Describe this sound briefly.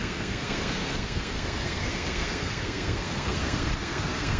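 Ocean surf washing onto a beach, with wind buffeting the microphone in a fluttering low rumble.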